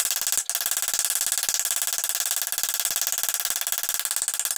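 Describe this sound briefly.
Hammer planishing a thin sheet-steel ladle bowl over a ball hitch.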